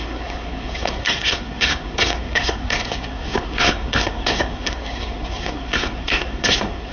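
A deck of tarot cards being shuffled by hand: an irregular string of crisp card snaps and flicks, starting about half a second in and stopping just before the end.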